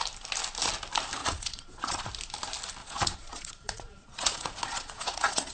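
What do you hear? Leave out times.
Foil hockey card packs being torn open and handled: wrappers crinkling and ripping in irregular bursts, with cards and cardboard rustling and clicking as they are pulled out and stacked.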